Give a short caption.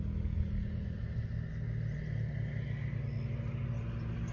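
An engine running steadily with a low, even hum that does not change in pitch or loudness.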